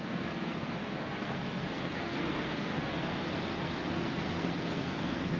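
Steady city street background noise: an even rush of distant traffic with a faint low hum, no single event standing out.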